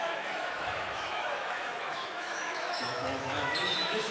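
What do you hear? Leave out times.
Basketball dribbled on a hardwood gym floor, under a steady din of crowd chatter and shouting in a large, echoing gym.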